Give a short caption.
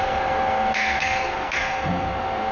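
Clicks and taps from handling a three-gang wall switch and pliers while wiring it.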